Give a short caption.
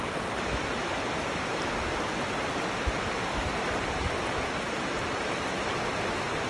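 Steady rush of a shallow, rocky river flowing below a dam spillway.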